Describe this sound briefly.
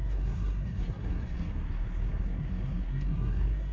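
Cummins ISX diesel engine of a 2008 Kenworth W900L, heard from inside the cab, running at low revs as the truck creeps forward, its deep rumble rising and falling slightly.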